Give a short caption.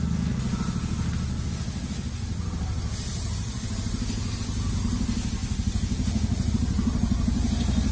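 Helicopter heard outside.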